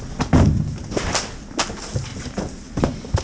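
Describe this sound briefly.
Irregular knocks and thumps at uneven spacing.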